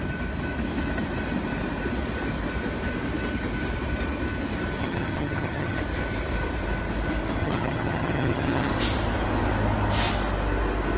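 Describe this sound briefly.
Freight train rolling through a grade crossing: steady rumble and clatter of steel wheels on rail.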